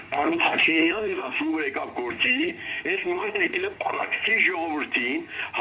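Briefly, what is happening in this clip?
Speech only: one person talking without a break, the voice sounding thin with its upper range cut off.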